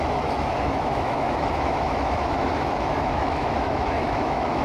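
Steady running noise heard from inside a CT251 metro train carriage: a constant rumble of the wheels on the track with an even mid-pitched hum, unchanging throughout.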